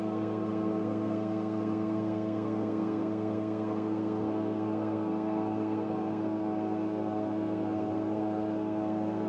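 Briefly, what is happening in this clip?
CGS Hawk ultralight's engine and propeller running steadily at cruise power, a constant drone that holds one pitch, heard from inside the cockpit.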